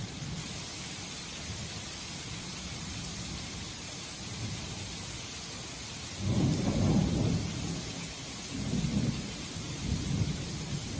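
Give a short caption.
Heavy rain hissing steadily on a roof and street.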